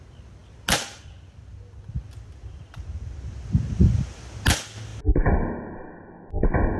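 Two sharp shots from a Macavity Arms MA2 .30-caliber PCP air rifle, about four seconds apart. About five seconds in, the sound turns to a muffled, dull rushing noise that breaks off briefly once.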